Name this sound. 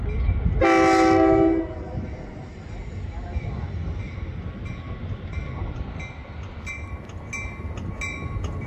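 commuter train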